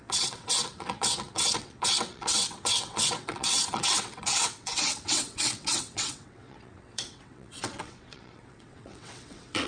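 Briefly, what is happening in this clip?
A 1/4-inch drive ratchet clicks fast as it turns a T20 Torx bit on an extension, working the microwave magnetron's mounting screws. There are two runs of clicking.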